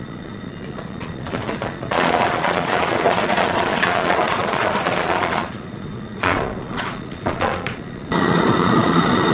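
Freeze-dried meal pouch crinkling and rustling for a few seconds as its zip seal is pressed shut, then a few short crackles. A steady hiss starts abruptly near the end.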